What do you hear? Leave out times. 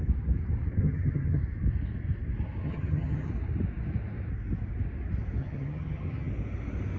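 Road traffic passing close by on a bridge: cars and pickup trucks driving past.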